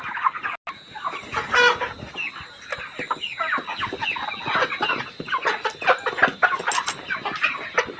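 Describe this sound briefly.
A large flock of 43-day-old broiler chickens clucking and calling over one another without pause, with a steady high tone underneath.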